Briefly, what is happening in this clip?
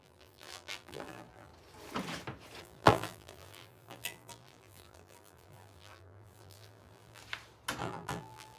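Metal tools clinking and knocking against a dirt-bike wheel rim as a tire is levered onto it by hand.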